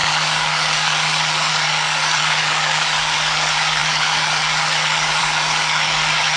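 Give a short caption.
Gas blowtorch flame burning with a steady, continuous hiss as it heats a small sheet-metal part to a glow.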